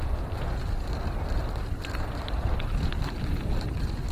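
Steady low rumble of a moving vehicle with wind buffeting the microphone, and a few faint short high squeaks about two to three seconds in.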